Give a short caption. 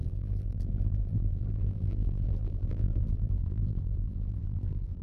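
Wind buffeting the microphone: a loud, uneven low rumble with no other clear sound over it.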